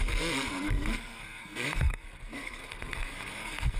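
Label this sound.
dirt bike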